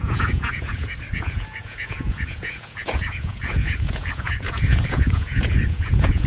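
Duck quacking repeatedly in quick short calls, several a second, over a loud low rumbling noise.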